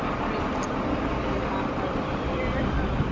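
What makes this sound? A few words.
street ambience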